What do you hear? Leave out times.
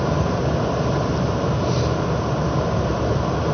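Steady low rumble of the stern paddle-wheel cruise boat Michigan running under way, heard from its open deck.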